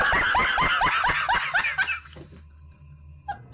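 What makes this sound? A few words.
laughter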